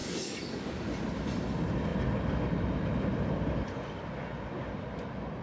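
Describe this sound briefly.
Covered hopper cars of a BNSF grain train rolling past, the wheels clacking over rail joints with high-pitched wheel squeal at times.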